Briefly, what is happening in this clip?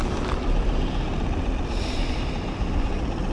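Wind buffeting the microphone as a steady low rumble.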